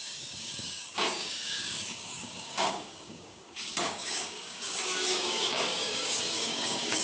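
Footsteps knocking on the steel checker-plate treads of a spiral staircase as someone climbs, a sharp knock about every second and a half. A steady hiss comes in about five seconds in.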